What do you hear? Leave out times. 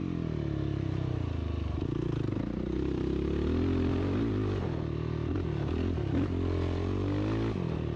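Engine of an off-road race machine ridden hard, its pitch rising and falling over and over as the throttle opens and closes and it shifts gears.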